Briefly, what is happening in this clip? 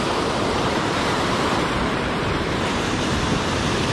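Ocean surf breaking and washing up a sand beach, a steady rushing wash, with wind rumbling across the microphone.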